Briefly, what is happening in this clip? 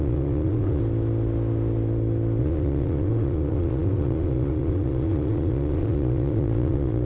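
A 150cc Super Hornet automatic motorcycle's engine running at a steady cruising speed, its drone unchanging throughout.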